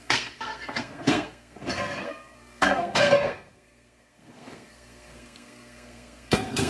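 Stainless steel clattering: a collapsible steamer basket handled on a tile floor, its metal leaves clinking and ringing in a few quick knocks and rattles, then a longer, louder clatter near the end.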